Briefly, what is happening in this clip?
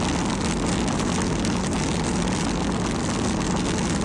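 Boeing 737-800's CFM56 jet engines spooling up to takeoff thrust, heard inside the cabin over the wing.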